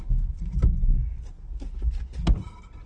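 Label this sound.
demolition breaker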